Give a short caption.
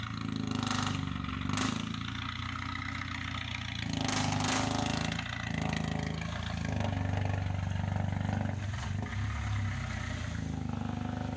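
Vehicle engine working along a slippery muddy track.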